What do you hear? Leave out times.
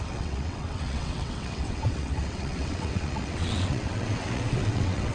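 Urban street ambience.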